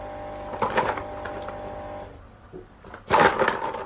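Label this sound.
toys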